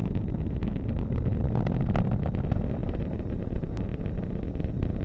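Atlas V booster's RD-180 engine rumbling steadily during ascent, with a crackle running through it.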